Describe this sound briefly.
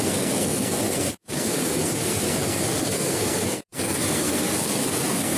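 A shallow, rocky river rushing over stones: a steady rush of water.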